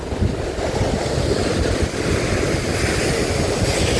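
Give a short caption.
Strong wind buffeting the microphone over the rush of choppy sea waves.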